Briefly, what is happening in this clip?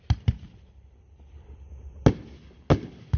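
A series of sharp, loud bangs.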